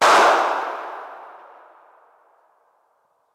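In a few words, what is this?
revolver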